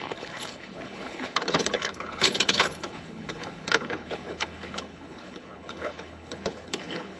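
Scattered sharp clicks and clinks of small hard objects at irregular intervals, busiest in the middle of the stretch.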